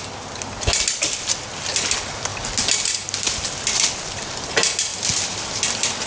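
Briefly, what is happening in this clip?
Come-along hand winch being cranked under load.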